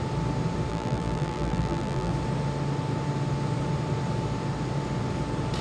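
Steady mechanical drone: a constant high tone over a low hum and an even hiss, with a short higher hiss near the end.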